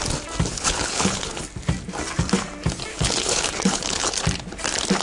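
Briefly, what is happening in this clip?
Bubble wrap and a thin clear plastic bag crinkling and rustling in the hands as a new item is unwrapped, a dense run of small irregular crackles and clicks.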